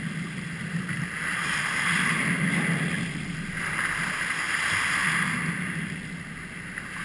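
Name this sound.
waves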